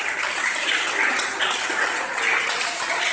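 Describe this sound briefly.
Audience applauding steadily, with voices talking over the clapping.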